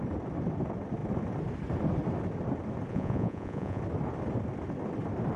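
Wind buffeting the microphone over waves washing onto a sandy beach: a steady, gusty rumble.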